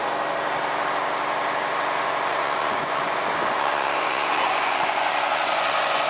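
Fire engine's diesel engine idling, a steady even hum; it cuts off abruptly near the end.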